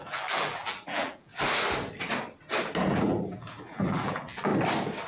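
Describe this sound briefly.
Homemade wooden ladder being handled and set in place: irregular knocks and scrapes of wood against the wall and floor.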